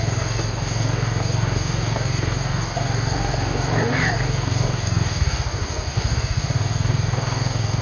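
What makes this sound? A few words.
insects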